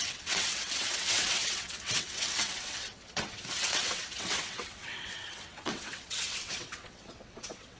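Plastic shopping bag and packaging crinkling and rustling as boxed camera gear is pulled out and handled, with scattered light knocks of boxes being set down. The sounds taper off toward the end, and there is a faint short high squeak a little past halfway.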